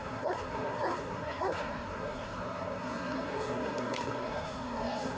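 German Shepherd dog barking four times, about two barks a second, at the helper in the Schutzhund hold-and-bark. The barking then stops as the dog grips the bite sleeve. After that a steady hum holds, and two sharp cracks come near the end.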